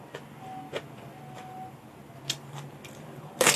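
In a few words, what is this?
eating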